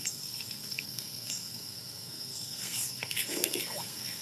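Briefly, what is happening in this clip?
Steady, high-pitched chirring of a cricket chorus, with a few faint clicks and knocks over it.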